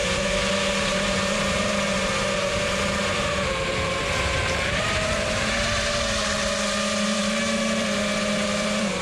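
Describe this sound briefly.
iFlight Titan XL5 5-inch FPV quadcopter's motors and propellers whining steadily in flight.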